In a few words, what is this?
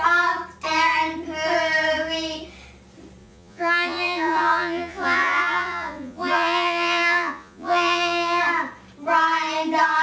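child singing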